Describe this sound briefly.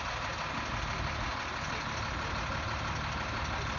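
Caterpillar 3116 inline-six diesel of a 1998 Blue Bird GMC CV200 school bus idling steadily, with a faint steady high whine above the low rumble.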